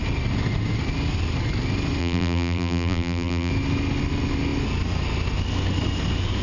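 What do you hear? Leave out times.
Side-by-side UTV engine running steadily under way on a gravel trail, heard from on board, with a high whine that rises and falls as the speed changes.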